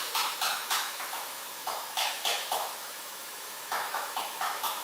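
Quick, sharp ticks from a Eurasian wren, in three short runs of a few ticks a second.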